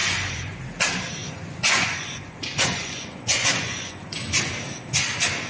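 PP sheet flexo printing die-cutting machine running, with a sharp clack and short hiss repeating evenly a little more than once a second, its working cycle, over a faint low hum.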